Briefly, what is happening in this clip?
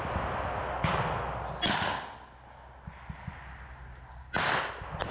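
Scattered gunshots from blank rounds: four sharp reports.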